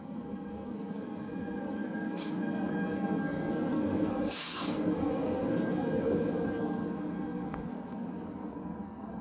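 A train passing close by, growing louder to a peak about halfway through and then fading, with a set of steady tones throughout and two sharp clacks about two and a half and four and a half seconds in.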